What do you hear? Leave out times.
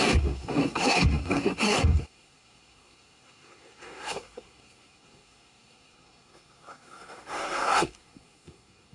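A hand tool scraping wood: a few sharp taps.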